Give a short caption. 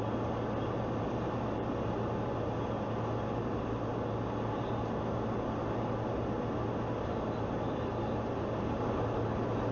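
Pilatus PC-12's single Pratt & Whitney PT6A turboprop engine and propeller running steadily in flight, heard inside the cockpit as a loud, even drone with a strong low hum under a rushing noise.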